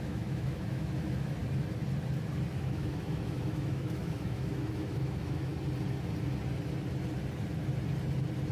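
A steady low mechanical hum and rumble with a few faint steady tones in it, holding at an even level without break.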